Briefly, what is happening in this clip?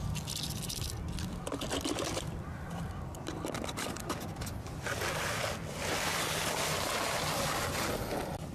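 Small toy cars being handled and moved over gritty sand and gravel.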